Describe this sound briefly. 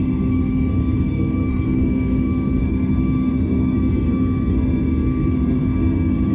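Steady in-cabin noise of a Boeing 737 MAX 9 in flight: the CFM LEAP-1B turbofan engines and airflow make a constant low rush, with a steady low hum and fainter high whines on top.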